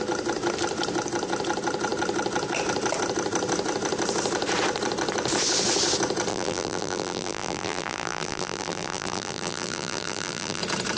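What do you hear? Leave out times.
Small homemade alcohol-fired Stirling hot air engine running steadily, its crank, piston and flywheel making a fast, even mechanical clatter. A few brief rustles of handling noise.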